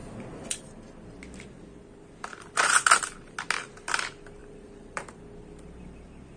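Hard plastic toy parts clicking and rattling as a B-Daman's clear quick-loader magazine tube is handled and fitted. A single click comes early, then a cluster of loud rattling clicks about three seconds in and a few more just after four seconds.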